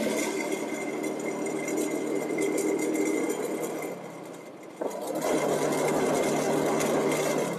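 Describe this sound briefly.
Tuk-tuk's small engine running with a steady, rattly drone as it drives along a city road.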